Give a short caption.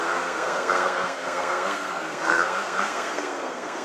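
Motocross bike engine heard up close from a camera on the bike, revving up and falling back again and again as the rider works through the gears around a dirt track.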